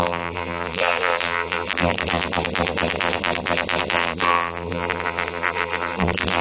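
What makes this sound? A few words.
power hammer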